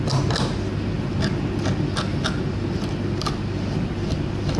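Small metal spatula clicking and scraping against a ceramic dish and the model's base while smoothing filler is spread into a hole: about ten light, irregular clicks.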